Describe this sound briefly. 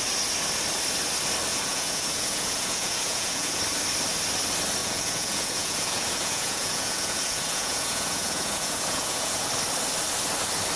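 Eurocopter EC135 P2 helicopter running on the ground before lift-off: its twin turboshaft engines and turning main rotor make a loud, steady turbine whine and hiss that does not change.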